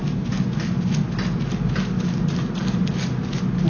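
Hair-colour brush stroking dye onto a section of hair laid on foil: a run of short, soft scratchy strokes, a few a second.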